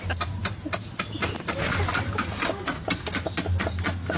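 A man laughing hard and hysterically in rapid, staccato bursts, several a second, over a low hum.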